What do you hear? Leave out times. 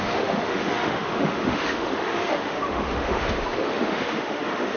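Shallow river water rushing steadily.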